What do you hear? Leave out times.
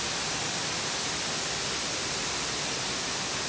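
Steady machinery noise of a green coffee processing and sorting plant: an even hiss with a faint hum underneath, running without a break.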